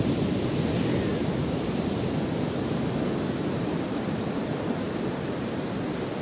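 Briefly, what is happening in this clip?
Ocean surf.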